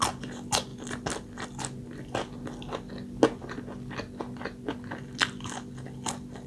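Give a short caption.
Close-up chewing of home-made French fries.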